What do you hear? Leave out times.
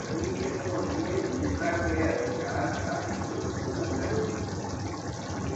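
Chicken curry gravy boiling in a kadhai, a steady bubbling.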